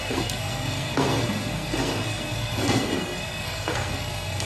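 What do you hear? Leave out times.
A slotted metal spoon knocking and scraping against an aluminium karahi as chana dal is stirred in ghee, giving a few sharp clinks.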